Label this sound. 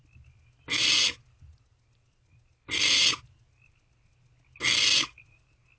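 owlet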